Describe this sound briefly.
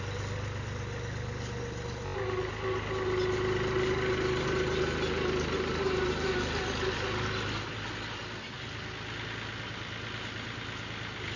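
Mahindra 275 DI tractor's three-cylinder diesel engine running under load as it pulls a cultivator through soil.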